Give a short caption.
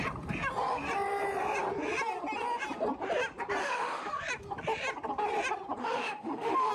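A large flock of chickens and roosters clucking and calling over one another, with crowing among them.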